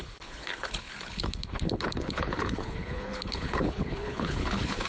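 Mountain bike rolling fast down a dirt trail: wind buffeting the handlebar-mounted camera's microphone over the rumble and rattle of the bike, with a run of sharp clicks near the start. A faint wavering whine midway comes from something stuck in the bike, which the rider notices just afterwards.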